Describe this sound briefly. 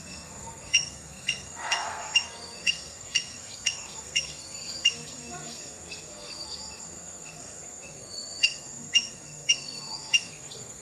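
Outdoor nature sound.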